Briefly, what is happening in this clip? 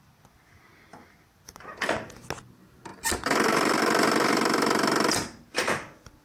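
Keys and levers of an electromechanical signal-box interlocking frame clunking several times.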